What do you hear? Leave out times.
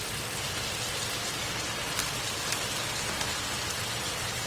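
Sliced meat sizzling as it sautés in a nonstick pan, with a wooden spatula stirring it and giving a few short knocks against the pan.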